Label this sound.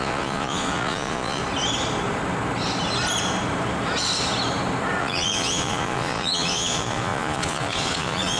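birds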